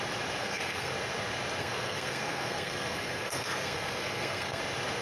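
Steady fan-like hiss with a few light clicks, and one sharper clack about three and a half seconds in.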